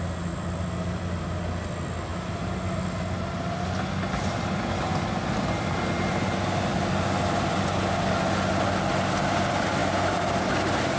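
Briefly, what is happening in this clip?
Shantui SD13 crawler bulldozer's diesel engine running steadily under load as it pushes soil.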